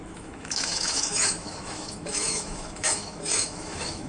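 Raw peanuts poured into a dry iron kadai, a rattling rush about a second in, then stirred with a steel spoon: several short scrapes and rattles of the nuts against the pan as they dry-roast.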